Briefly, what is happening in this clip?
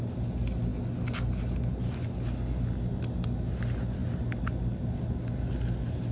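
Small, irregular plastic clicks and scrapes as fingers press and slide the battery-cover latch on the underside of a wireless mouse, over a steady low hum.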